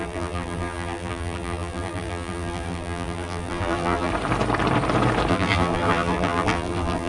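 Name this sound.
boiling pot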